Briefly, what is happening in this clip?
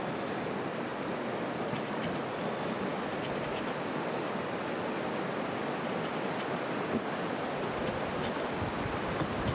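River rapids rushing steadily over rocks: a loud, even roar of white water.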